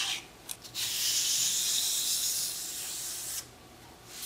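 Plaster filler being scraped and spread with a small palette knife. A brief scrape comes at the start, then a faint, dry scraping hiss lasts about two and a half seconds from about a second in.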